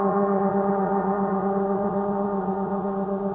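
A 30-inch (75 cm) earth gong sings a sustained, humming drone with many steady overtones over a strong low tone, worked by a flumi friction mallet rubbed over its face. There are no strikes, and the drone fades slightly.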